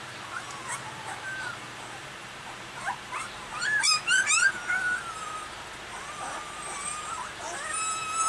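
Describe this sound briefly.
Newborn Armenian Gampr puppies crying while they nurse: short, high-pitched cries with sliding pitch, scattered through and often coming several in quick succession.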